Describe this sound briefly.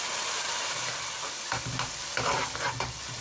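Onion-and-spice masala frying in hot oil in a pan.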